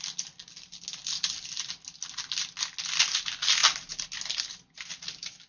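Foil wrapper of a Panini Select baseball card pack crinkling and tearing as it is pulled open by hand: a dense run of crackling rustles, loudest about three seconds in, stopping just before the end.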